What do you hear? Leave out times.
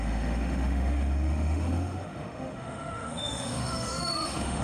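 Automated side-loader garbage trucks dumping curbside carts: a series of sharp knocks and bangs as the carts are slammed against the hopper, with the diesel engine revving up to drive the hydraulic lift arm.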